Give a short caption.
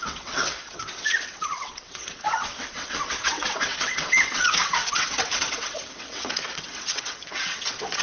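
Litter of four-week-old schnauzer puppies whimpering and squeaking in many short, high cries, over frequent clicks and rustling as they feed from steel bowls on newspaper.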